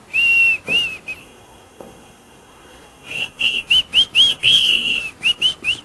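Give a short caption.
A person whistling short, high, breathy notes.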